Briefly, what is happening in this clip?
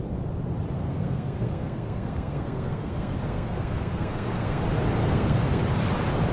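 Sea surf.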